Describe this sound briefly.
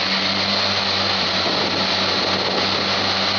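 Tractor and Krone EasyCut B 1000 CV Collect disc mower-conditioner combination running at work, cutting a dense green crop. The tractor engine drones steadily under a constant high-pitched hiss from the mower drive.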